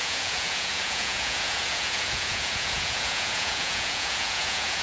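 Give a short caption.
Hailstorm: a dense, steady hiss of hail and heavy rain pelting the ground, trees and roof.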